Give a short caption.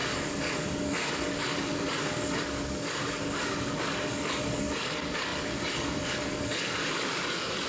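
Steam train running: a loud, steady rush of steam hiss and running noise heard from a passenger coach.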